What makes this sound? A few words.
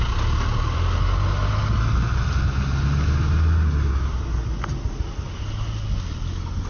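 motorcycle engine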